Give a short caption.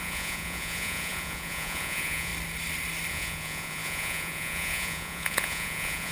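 Jet ski engine running steadily under way.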